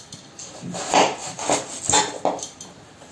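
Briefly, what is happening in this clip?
Kitchen knife slicing a carrot into strips on a plastic cutting board: irregularly spaced knocks of the blade meeting the board, about seven in all.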